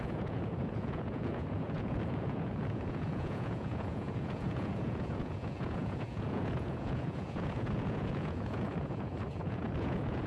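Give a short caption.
Steady, loud wind buffeting the microphone over the running noise of the moving Punjab Mail express train's coach wheels on the rails, heard from an open coach doorway.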